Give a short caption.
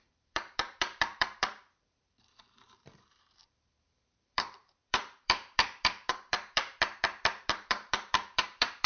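A metal teaspoon tapping quickly and lightly on model railway track laid in loose ballast on a wooden board: a short run of about eight taps.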